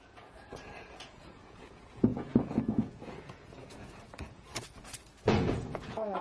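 Chickens clucking in short bursts, loudest near the end, with a couple of sharp knocks about four and a half seconds in.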